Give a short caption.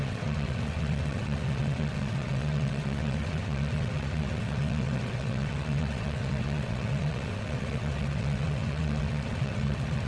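A steady low machine hum that holds at one level throughout.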